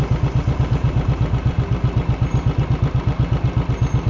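Motorcycle engine running with an even, low pulsing beat, about nine beats a second.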